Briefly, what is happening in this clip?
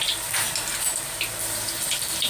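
Battered mushroom slices deep-frying in hot oil in a wok: a steady sizzle with frequent sharp crackles and pops as batter is dropped into the oil.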